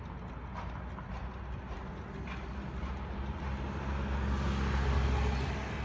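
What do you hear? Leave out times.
Road traffic at a city crossing.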